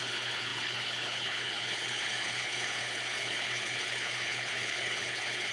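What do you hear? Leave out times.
South Bend Model A heavy engine lathe running under power: a steady mechanical whir of motor and gear train with a low hum and fast gear chatter.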